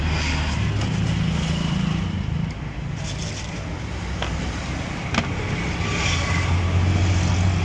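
A motor vehicle's engine running in road traffic, a steady low hum that swells near the start and again later, with a few short clicks.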